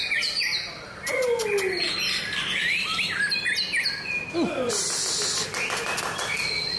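Caged white-rumped shama singing a varied run of clear whistles, sliding notes and quick trills, with a short harsh rasp and clicks about halfway through.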